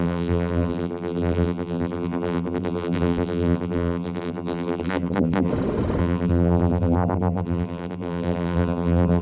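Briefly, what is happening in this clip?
Steady wind rumble on the microphone, broken by sharp knocks and clatters from handling a caught pike in an aluminium boat.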